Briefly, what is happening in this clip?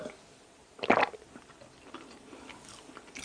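Close-miked chewing of mammoth bread, a large streusel-topped Korean bread filled with buttercream: irregular moist smacks and soft crunches of the crumbly bread in the mouth.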